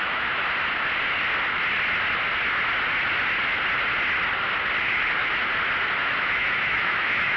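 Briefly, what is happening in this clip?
Steady, loud rushing noise of a vehicle travelling along a road: wind and road noise on the moving camera, with no engine note or separate sounds standing out.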